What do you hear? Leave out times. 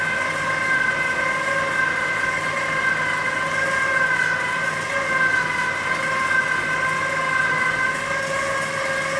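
Electric pasta machine's motor running with a steady high whine while pasta dough is rolled through its steel rollers, the pitch dipping slightly now and then.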